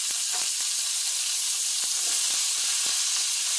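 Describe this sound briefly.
Chopped vegetables sizzling steadily in olive oil in a cast-iron skillet, growing slightly louder, while a wooden spatula stirs them with scraping and tapping against the pan.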